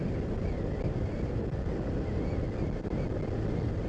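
Wind rushing over the microphone of a Yamaha MT-15 motorcycle riding at highway speed, with the bike's engine running steadily underneath.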